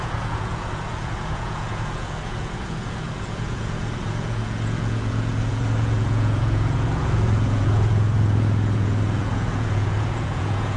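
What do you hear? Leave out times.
Car engine idling, heard from inside the cabin.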